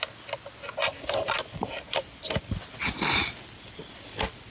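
Scattered clicks, taps and brief rustles of a power cord and plug being handled and plugged in, with one sharp click near the end.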